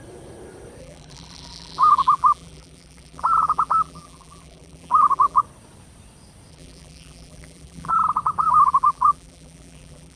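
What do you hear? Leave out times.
Zebra dove (perkutut) cooing.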